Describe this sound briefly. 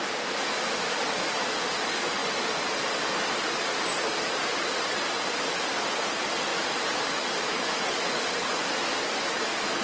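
Shallow mountain stream rushing over a stony bed and a small riffle: a steady, even rush of water.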